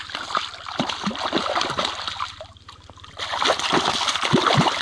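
Water splashing and sloshing beside a canoe as a hooked brown trout thrashes at the surface, getting louder near the end with a couple of low knocks.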